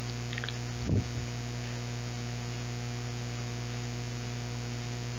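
Steady low electrical hum on the recording, with one short low sound about half a second in.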